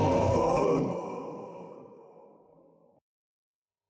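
The end of a heavy metal track: the last loud chord holds for about a second, then rings out and fades away over the next two seconds to dead silence.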